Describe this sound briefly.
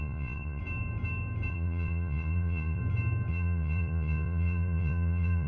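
Railroad grade-crossing bell ringing in quick, steady strikes.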